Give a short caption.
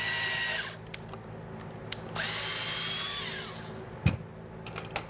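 Power drill running into wood in two short bursts.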